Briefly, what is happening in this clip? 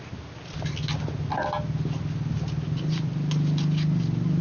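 Knife slicing raw potato by hand, with short sharp cuts and clicks as pieces come off over a steel bowl.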